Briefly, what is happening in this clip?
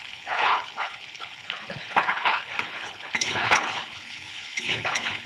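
Potato and aubergine pieces frying in hot oil in a wok with a steady sizzle, while a metal spatula scrapes and knocks against the pan as they are stirred now and then.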